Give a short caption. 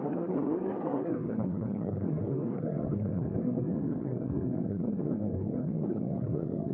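Atomic bomb explosion on an old film soundtrack.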